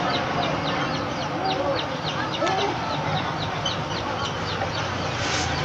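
Chickens clucking now and then over a steady run of high, quick chirps, about four a second.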